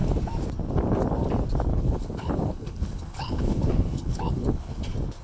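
Footsteps on a concrete yard, a run of irregular knocks over a low rumble.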